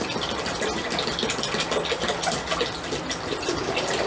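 Apple cider poured from a plastic jug into a metal cooking pot, a continuous stream of liquid splashing into the pot.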